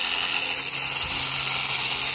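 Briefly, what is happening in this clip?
Handheld electric livestock shears running continuously as they cut through thick llama fleece: a steady motor hum with a high buzzing whine, rising and falling slightly in level as the blades work.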